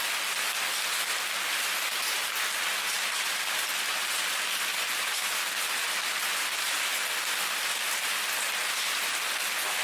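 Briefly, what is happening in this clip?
Steady rain falling on a surface: an even hiss dotted with many small drop hits, holding the same strength throughout.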